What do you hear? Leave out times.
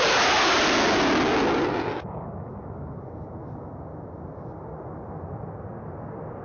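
Jet engine roar of fighter jets taking off, with the F-16 first.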